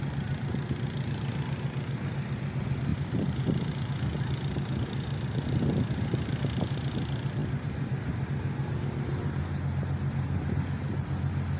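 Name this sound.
boat engine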